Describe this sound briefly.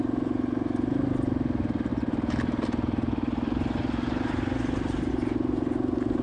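Motorcycle engine running at a steady cruising speed on a gravel road, with wind rushing over the microphone.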